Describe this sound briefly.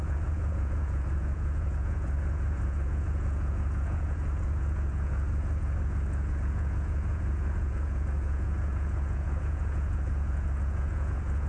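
Cessna 172's piston engine and propeller running steadily, a constant low drone heard from inside the cabin.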